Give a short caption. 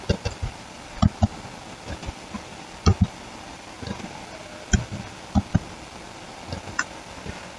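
Computer keyboard keys and mouse buttons clicking.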